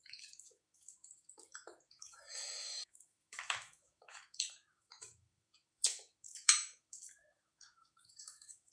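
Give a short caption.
A person chewing mutton curry eaten by hand, with irregular wet mouth clicks and lip smacks.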